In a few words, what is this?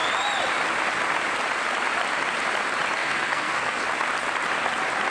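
applause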